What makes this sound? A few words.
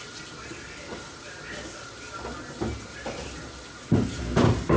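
kitchen utensils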